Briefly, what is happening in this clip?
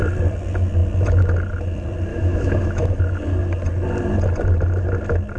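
Mountain bike riding fast on a dirt woodland trail: a steady heavy rumble of wind buffeting the microphone and tyres on the ground, with scattered clicks and rattles from the bike over the bumps.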